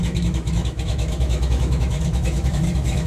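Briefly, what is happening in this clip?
A 388 cubic-inch small-block Chevrolet V8 with Holley Sniper EFI idling steadily at about 800 rpm, with the throttle closed.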